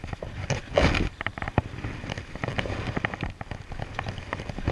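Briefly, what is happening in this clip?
Water sloshing and splashing against the boat's side.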